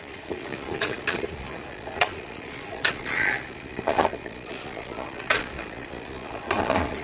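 Scattered light clicks and clinks of steel plates being set down and shifted on a perforated metal steamer rack, irregular and about a second apart.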